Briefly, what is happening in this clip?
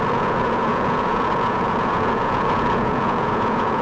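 Steady wind and road noise on a bicycle-mounted camera's microphone while riding along a road.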